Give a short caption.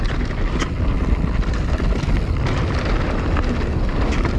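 Wind buffeting the action camera's microphone during a fast descent on an enduro mountain bike, a steady low rumble. Over it, the tyres crunch over dirt and stones, and the bike rattles with frequent sharp clicks and knocks.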